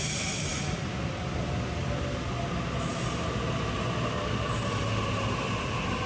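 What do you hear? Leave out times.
Sydney Trains double-deck electric train running slowly along an underground platform as it pulls in: a steady low rumble of wheels and running gear with a faint whine, easing as the train slows toward a stop.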